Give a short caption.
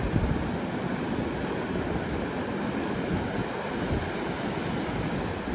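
Wind buffeting the microphone in gusts over the steady rush of North Sea surf.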